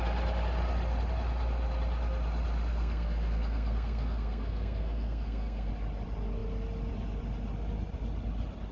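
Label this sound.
motor grader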